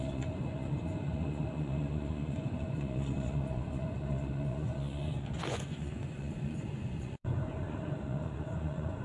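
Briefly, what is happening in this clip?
Steady low rumble of engine and road noise heard from inside a moving bus.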